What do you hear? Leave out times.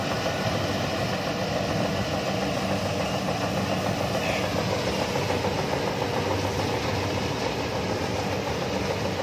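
Kubota DC-70 combine harvester's diesel engine running steadily while harvesting rice: a steady hum over broad mechanical noise, fading gradually as the machine moves away.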